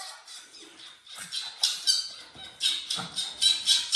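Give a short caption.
Male eclectus parrot squawking in rapid, harsh runs of calls, in three bouts.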